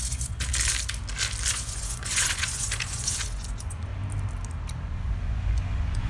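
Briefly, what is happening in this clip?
Small cooked clam shells (pensi) clattering and rattling against each other in a plastic bowl as a hand rummages through them.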